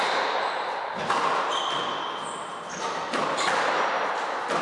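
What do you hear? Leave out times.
Squash rally: the ball cracking off racquets and the court walls in quick succession, each hit echoing around the court, with short high squeaks of shoes on the wooden floor between hits.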